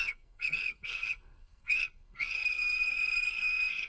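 Steam locomotive whistle: four short peeps, then one long steady blast.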